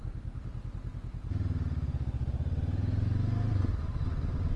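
2019 Honda CB500X's parallel-twin engine idling at a stop, then pulling away about one and a half seconds in, louder with a steady engine note under throttle. The engine note drops near the end.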